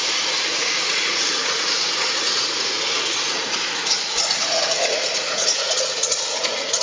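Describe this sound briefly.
Steady outdoor ambience.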